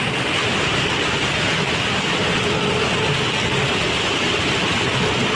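Heavy monsoon downpour: rain pouring steadily onto a flooded road, an even, unbroken hiss.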